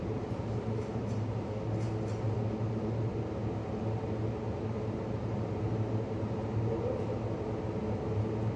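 Steady low mechanical hum, like a large fan or air-handling unit, with a few faint light clicks.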